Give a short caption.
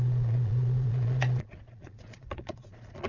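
A steady low hum with faint clicks from hands working wires at a screw-terminal block.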